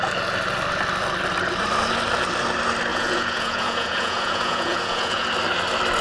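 Several electric countertop blenders running steadily, whirring as they blend fruit smoothies; a lower hum joins about two seconds in.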